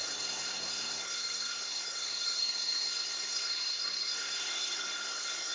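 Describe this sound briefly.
AV-8B Harrier II's Rolls-Royce Pegasus turbofan running at ground idle: a steady high-pitched jet whine over a loud hiss, its tones shifting slightly a couple of times.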